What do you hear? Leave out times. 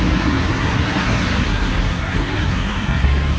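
Street traffic: cars passing on a road.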